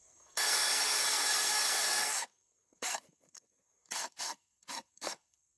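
Cordless drill running hard against the house wall for about two seconds and stopping abruptly, then a series of short drill bursts of under half a second each.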